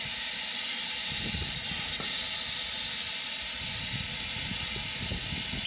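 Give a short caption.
Brazing torch flame hissing steadily while it heats the brazed joint of a copper refrigerant line on an air-conditioner compressor to unsweat it.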